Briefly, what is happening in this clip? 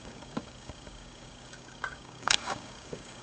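Scattered light clicks and knocks from handling a collectible statue as its interchangeable head is swapped.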